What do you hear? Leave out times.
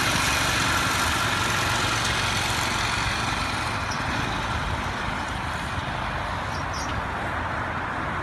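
Polaris Ranger 500 fuel-injected utility vehicle's engine running steadily under load as it tows a wheeled mobile home.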